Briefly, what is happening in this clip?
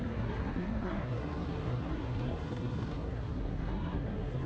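Busy city traffic heard from a moving car: a steady rumble of engines and road noise, with vehicle horns tooting a few times.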